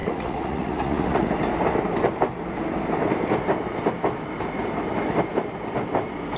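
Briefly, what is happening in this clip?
Long Island Rail Road commuter trains running past, their wheels clacking with many sharp clicks over rumbling track noise.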